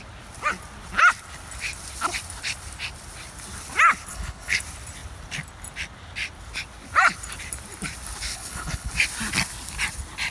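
Schipperke giving short high-pitched barks, three loud ones a few seconds apart and a few fainter ones, with light rustling and clicking between them.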